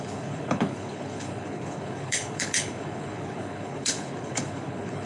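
A handful of short, sharp clicks and taps, three in quick succession midway and a single louder one a little later, over a steady background hum.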